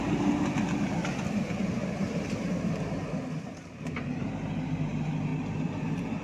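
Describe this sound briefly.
JCB backhoe loader's diesel engine running steadily while the machine clears fallen branches off the road with its front bucket.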